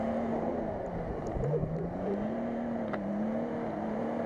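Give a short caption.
Nissan Patrol off-roader's engine revving hard again and again as it churns through deep mud ruts with its wheels spinning.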